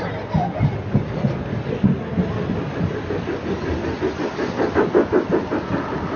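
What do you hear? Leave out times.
Large-scale garden model train passing close by.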